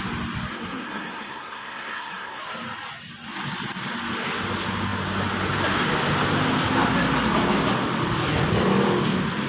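Steady motor-vehicle noise, an engine running with traffic sound, louder from about four seconds in.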